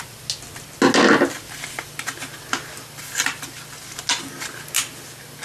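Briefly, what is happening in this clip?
Scissors snipping through a hard clear-plastic clamshell package.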